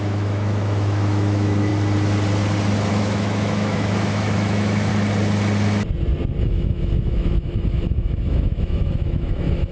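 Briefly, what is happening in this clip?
Motorboat running under way: a steady engine hum with water rushing along the hull.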